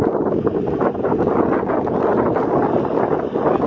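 Wind buffeting the microphone: a loud, steady rumbling noise.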